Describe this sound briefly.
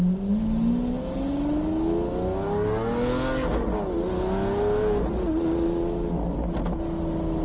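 Lamborghini Aventador SVJ's V12 with a Novitec exhaust, pulling away from idle.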